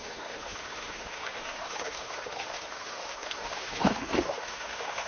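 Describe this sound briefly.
Running water of a stream, an even rushing noise.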